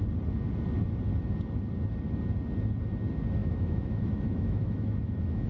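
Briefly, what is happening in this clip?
Boeing 737-800's CFM56-7B turbofan engines at takeoff thrust, heard from inside the cabin during the takeoff roll: a steady loud rumble with a faint high whine over it.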